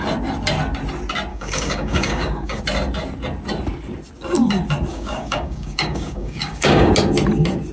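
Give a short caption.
A long stick scratching and rubbing through a cat's fur in many short, rasping strokes.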